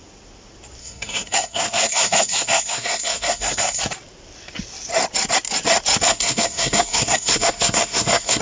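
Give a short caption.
Small hand bow saw cutting through a thin birch pole in quick back-and-forth strokes, in two runs with a short break between.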